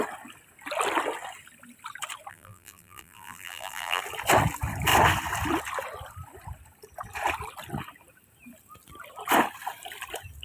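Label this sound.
water splashing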